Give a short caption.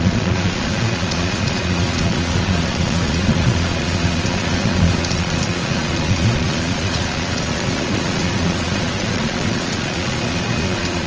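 Heavy thunderstorm.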